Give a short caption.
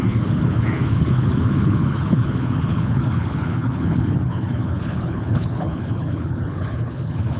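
A steady low hum of a running engine or motor.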